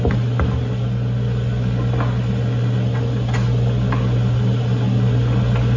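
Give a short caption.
Steady low hum of a woodshop machine running, with a few light taps and clicks of short wooden boards being handled on the saw table.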